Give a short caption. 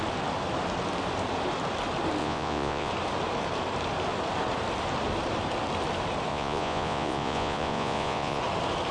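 Heavy rain pouring down onto a flooded street: a steady hiss of rain striking standing water and pavement.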